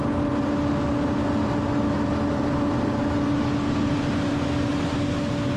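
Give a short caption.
Opico grain dryer's large electric-driven fan running at full speed: a loud, steady rush of air with a constant hum.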